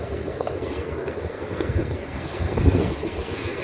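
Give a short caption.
Wind buffeting the microphone in a steady low rumble, with surf washing behind it and a couple of faint knocks.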